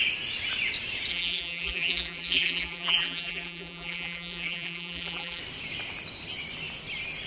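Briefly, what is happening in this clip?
Dawn chorus: many songbirds singing at once, a dense, really loud mass of overlapping high chirps, whistles and trills.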